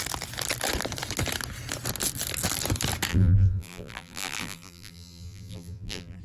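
Foil trading-card pack being torn open by hand, the wrapper crinkling and crackling for about three and a half seconds. A soft thump follows, then a few light clicks.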